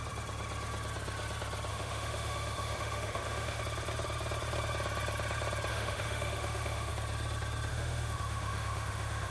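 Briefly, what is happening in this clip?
BMW K1200RS (2002) water-cooled four-stroke inline-four idling steadily through its stock exhaust.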